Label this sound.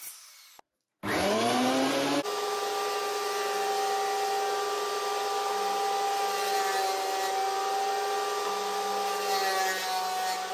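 jointer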